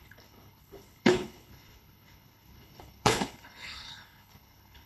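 Small plastic water bottle with some water in it striking a tile floor twice, about two seconds apart, as it is flipped and lands or falls over.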